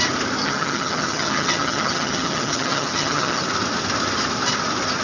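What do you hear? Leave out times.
John Deere W70 combine harvester running under load while cutting rice: a steady mechanical drone with a high whine and a light rhythmic clatter from the header and threshing machinery.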